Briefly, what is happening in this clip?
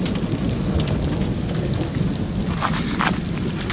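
Strong wind buffeting the microphone in a steady low rumble, with a few faint ticks scattered through it.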